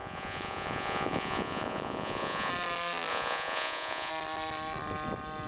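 DLE-20 single-cylinder two-stroke gasoline engine of a radio-controlled P-51 Mustang model in flight, turning a 16x8 propeller, running steadily. Its pitch drops about three seconds in, then holds.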